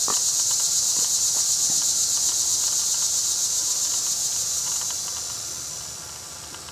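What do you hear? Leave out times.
Insect chorus.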